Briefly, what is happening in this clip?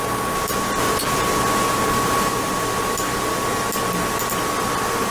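Buttons of a PICTEK wired gaming mouse clicking, a dozen or so scattered single and paired clicks while text is selected and right-clicked. A faint steady high whine runs underneath.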